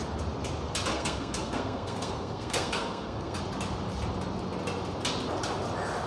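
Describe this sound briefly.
Ducati motorcycle's V-twin engine idling through its twin silencers: a steady low rumble with scattered sharper clicks.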